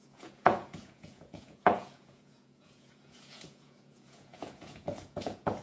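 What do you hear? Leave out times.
Spatula stirring soft wholemeal brown-bread dough in a glass mixing bowl.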